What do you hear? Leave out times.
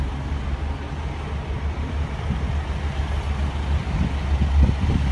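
Diesel multiple unit's underfloor engine running with a steady low drone that grows louder as the train moves off.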